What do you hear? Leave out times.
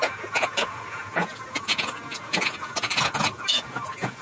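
Steel spoon clinking and scraping against a glass jar while packing down tomato pickle.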